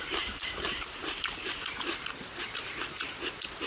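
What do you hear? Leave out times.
A man eating close to the microphone.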